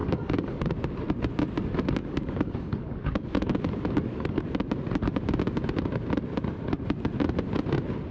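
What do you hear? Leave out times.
Fireworks display.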